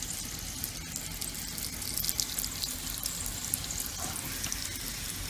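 A tortilla sizzling in a hot frying pan, a steady hiss with fine crackling.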